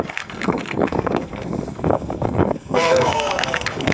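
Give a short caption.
Dense, irregular clicks and knocks.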